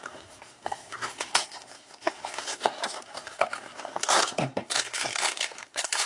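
A small cardboard blind box being opened and the foil bag inside crinkling and tearing as it is handled and pulled open, an irregular run of rustles and crackles that gets busier in the second half.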